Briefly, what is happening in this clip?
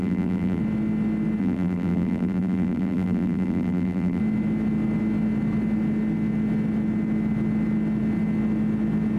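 Cabin noise inside a Boeing 767-300 in flight: the twin jet engines and airflow give a loud, steady drone with a low hum and a few fainter higher tones, unchanging throughout.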